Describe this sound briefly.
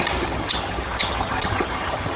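Wooden chopsticks clicking and scraping against a bowl as the last of the food is scooped out.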